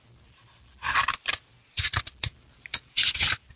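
A paper page of a picture book being turned: a run of short rustles and scrapes of paper, starting about half a second in.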